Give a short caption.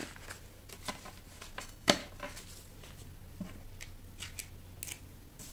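Euro banknotes handled and riffled through by hand on a tabletop: crisp paper rustling and flicking in short spells.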